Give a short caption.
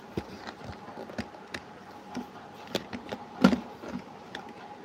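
Handling noise from a phone camera being adjusted.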